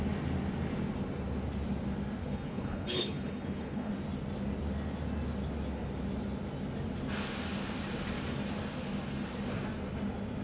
Soundscapes > Urban
Driving by on bus as passanger (ST)
Recorded with Zoom H6studio XY built-in microphones.